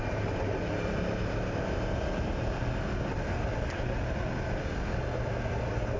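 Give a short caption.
Yamaha YZF-R1M sport bike's crossplane inline-four engine running under way, with wind rushing past.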